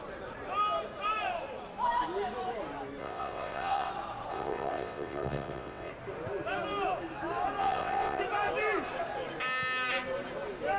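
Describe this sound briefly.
Voices of players and a few spectators calling out across a football pitch, several overlapping shouts at once.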